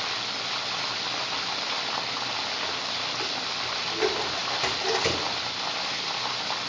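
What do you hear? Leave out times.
Chicken wings frying in hot oil in a pan, a steady sizzle.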